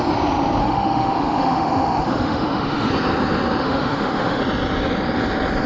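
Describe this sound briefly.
KingTech K-80 model jet turbine.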